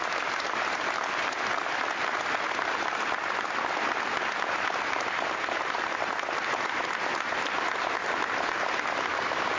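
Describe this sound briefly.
A large crowd applauding steadily, many hands clapping at once in a dense, even patter.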